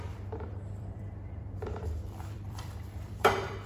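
Kitchen handling noises of chopped walnut filling being scattered and spread by hand over filo pastry in a metal baking tray, with one sharp knock, the loudest sound, about three and a half seconds in.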